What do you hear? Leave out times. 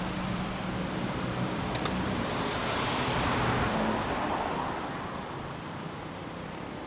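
Small birds chirping over a low background hum.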